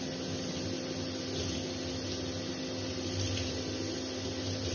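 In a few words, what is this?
water tap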